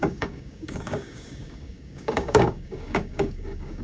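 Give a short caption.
Plastic body shell of an RC rally car being handled and fitted onto its chassis: irregular clicks, knocks and rustling of plastic against plastic.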